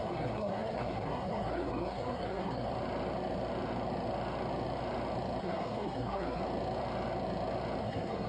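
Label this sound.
blowtorch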